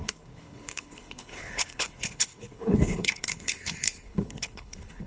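Flat metal scraper blade scraping and chipping caked dried mud off a revolver: irregular short scrapes and clicks, with a louder, longer scrape about three seconds in.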